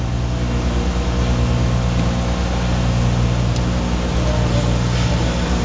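Steady low mechanical hum, with a few faint light clicks.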